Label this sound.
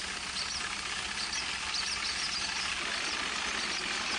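hay mower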